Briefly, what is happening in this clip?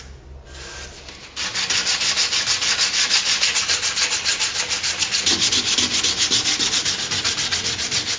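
A metal lamp shade scrubbed by hand with an abrasive sanding pad: fast, steady rubbing strokes.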